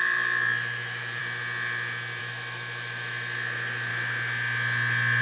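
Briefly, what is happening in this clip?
Vintage Andis Junior Deluxe electric hair clipper, dated by its patents to the 1920s, running with a steady, smooth buzz.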